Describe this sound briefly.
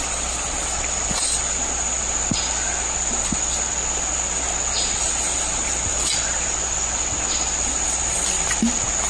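Steady high-pitched drone of insects over the faint wash of a shallow river, with scattered light clicks and knocks.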